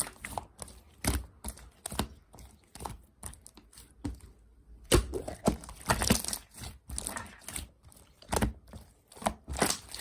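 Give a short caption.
Blue glitter pearl slime being stretched, pressed and squished by hand, giving a dense, irregular run of sticky clicks and crackles with short pauses between handfuls.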